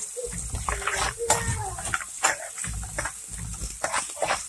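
Metal spatula scraping and tapping against a nonstick frying pan as chopped onions and green chillies are stirred in oil, with a few sharp clicks. A short whining, voice-like sound falls in pitch about a second in.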